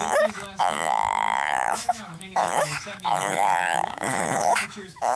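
A puppy making a run of drawn-out, wavering whine-howls that sound like "mama", several in a row with short breaks. She is begging for a bite of food.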